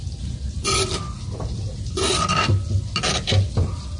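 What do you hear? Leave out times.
A metal spoon scraping and stirring bean-sprout sambal in a stone mortar, in several short strokes with a faint metallic ring.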